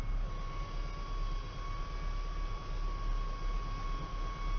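Massey Ferguson 5440 tractor's four-cylinder diesel engine running steadily, heard from inside the cab, with a steady high whine over the low engine note.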